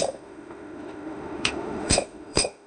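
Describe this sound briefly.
Blacksmith's hammer striking hot steel on an anvil: about a dozen sharp metallic clangs at an uneven pace.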